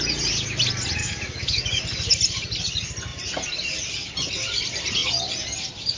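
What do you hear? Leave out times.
Many caged birds, lovebirds among them, chirping over one another in a dense, high, continuous chatter.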